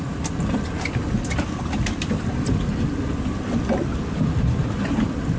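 Wind buffeting the microphone over the steady rumble of a small boat at sea, with scattered light clicks.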